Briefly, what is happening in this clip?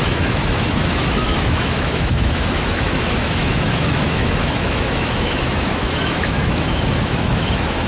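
Shallow river water lapping and moving over the bed.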